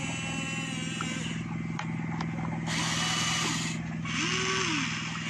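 HUINA RC excavator's electric gear motors running with a steady whirring hum. The pitch rises and falls briefly as the boom and bucket are worked. There is one sharp click about one and a half seconds in.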